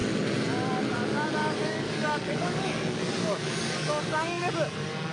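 A pack of small racing motorcycles revving hard together, many engines at once, as they accelerate out of a race start and through the first corner.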